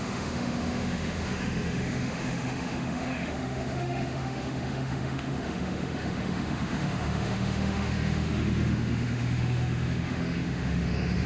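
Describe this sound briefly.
Engines of modified race pickup trucks running at low speed as the trucks drive slowly past one after another. A steady low engine hum swells and fades as each truck passes.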